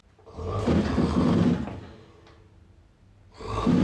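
A person snoring loudly: two long snores, one about a second in and another near the end, with a quiet breath between them.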